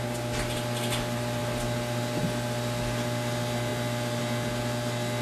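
Steady low electrical mains hum over a light hiss.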